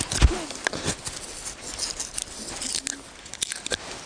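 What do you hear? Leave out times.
Malanika puukko knife carving dry spruce.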